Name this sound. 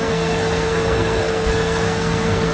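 vacuum cleaner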